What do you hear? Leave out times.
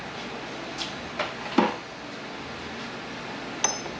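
Metal transmission parts knocking and clinking against a steel workbench during teardown of an MT82 manual gearbox.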